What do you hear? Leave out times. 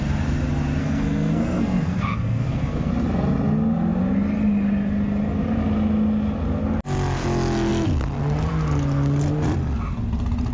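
Diesel drag truck's engine running hard at the strip, its pitch climbing.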